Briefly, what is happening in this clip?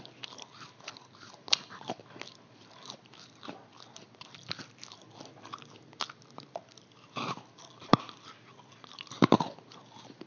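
Close-miked mouth sounds of crunching and chewing.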